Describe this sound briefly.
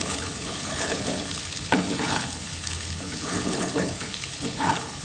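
A spatula stirring cooked vermicelli round and round in a nonstick kadai on a lit stove: irregular soft scrapes and rustles of the noodles, over a faint sizzle.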